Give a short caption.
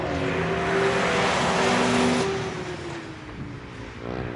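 Hyundai Coupe sports car being driven hard around a race track, its engine revving up and dropping back repeatedly through the corners and gear changes.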